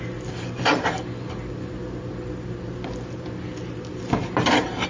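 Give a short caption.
A kitchen knife knocking on a plastic cutting board while raw chicken breast is cut into pieces.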